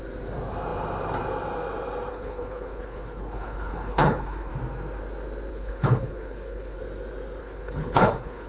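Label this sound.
knock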